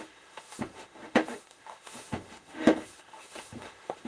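Handling sounds from tying kite string around a rolled T-shirt on a tabletop: a series of short knocks and rustles, the two loudest about a second and a half apart.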